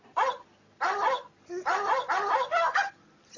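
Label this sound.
dog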